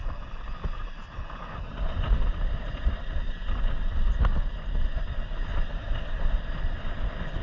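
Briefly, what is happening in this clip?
Mountain bike rolling fast down a dirt trail: wind buffeting the camera microphone over a steady rumble of tyres on dirt.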